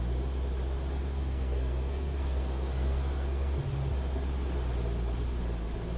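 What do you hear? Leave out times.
Toyota Fortuner four-wheel drive's turbo-diesel engine running as it drives slowly over a rough forest dirt track, a steady low rumble of engine and tyres.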